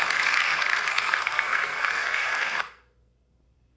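Audience applause after the end of a talk, cut off sharply a little under three seconds in.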